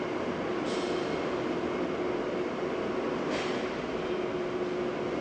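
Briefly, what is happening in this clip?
Steady ventilation hum and rushing noise in a large hall, with a few sharp clicks.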